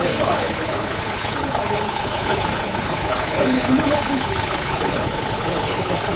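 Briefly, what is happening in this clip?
A van's engine idling with a steady low rumble, with a faint steady whine alongside it, under men's voices talking in the street.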